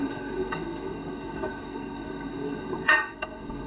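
Dishes and utensils clinking lightly, with one loud, sharp, ringing clink about three seconds in.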